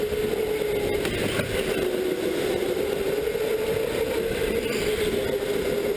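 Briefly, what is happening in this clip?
Electric go-kart motor heard from a camera on the kart, a steady whine that rises and falls with speed through the corners, over tyre and track noise.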